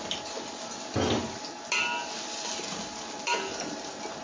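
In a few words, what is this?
stirring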